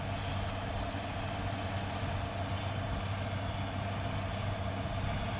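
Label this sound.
diesel machinery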